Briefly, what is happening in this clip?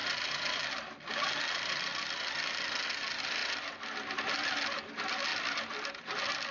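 Handi Quilter Infinity longarm quilting machine stitching continuously, the needle running rapidly through the quilt layers. The stitching sound dips briefly many times as the machine travels the pattern.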